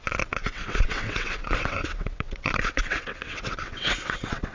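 Rustling, scraping handling noise on the camera microphone, with many small clicks and a loud thump about a second in.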